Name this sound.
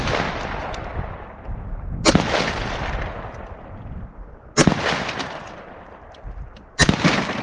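rifle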